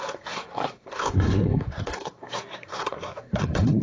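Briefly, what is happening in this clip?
Scissors cutting through cardstock.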